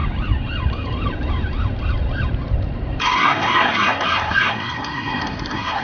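Spinning reel being cranked fast to bring up a hooked fish, its gears giving a warbling whine that rises and falls with each turn of the handle, louder from about halfway through. Wind rumbles on the microphone in the first half.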